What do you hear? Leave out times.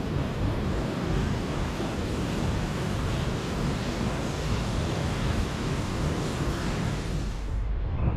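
Large waterfall in full flow: a steady, loud rush of falling water.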